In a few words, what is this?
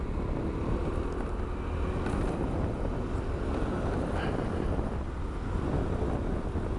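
vehicle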